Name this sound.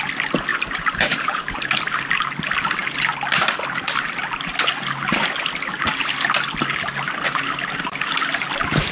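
stream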